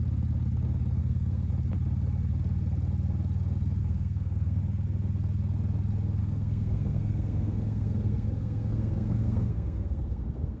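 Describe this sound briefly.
Indian motorcycle's V-twin engine running steadily at cruising speed, with wind and road noise.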